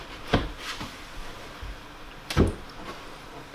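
Wooden butcher-block countertop sections knocking and bumping against each other as they are shoved together into a dry fit on biscuit joints: a few short dull knocks, the loudest a little past halfway.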